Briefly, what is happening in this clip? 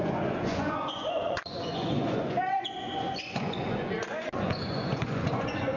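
Basketball dribbled and bouncing on a gym floor during play, with many short thuds, under players' voices calling out across the hall.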